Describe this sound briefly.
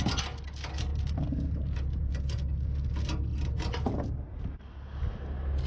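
Steel transport chain rattling and clinking as it is handled and hooked, with many short metallic clanks of link on link.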